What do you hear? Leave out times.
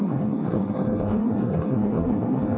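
Briggs & Stratton four-stroke kart engine running under throttle, heard onboard, its pitch rising and falling gently with speed.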